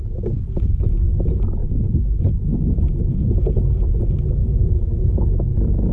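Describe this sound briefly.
Water lapping and slapping against a kayak's hull in irregular little knocks, over a low wind rumble on the microphone.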